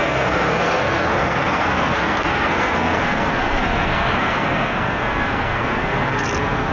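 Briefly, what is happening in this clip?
Airbus A350-1000's Rolls-Royce Trent XWB jet engines running at low taxi power as the airliner rolls past, a steady rushing hum.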